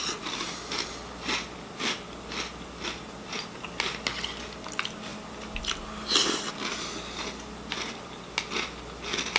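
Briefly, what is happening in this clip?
Close-up chewing and crunching of Reese's Puffs cereal.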